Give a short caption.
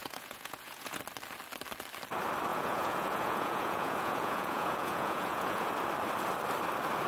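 Heavy rain falling hard, a dense patter of drops.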